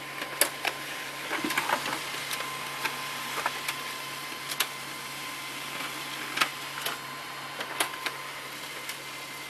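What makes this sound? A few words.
laser printer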